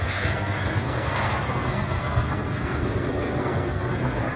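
Twin jet engines of Blue Angels F/A-18 Hornets flying overhead: a steady, loud jet noise with a deep rumble underneath.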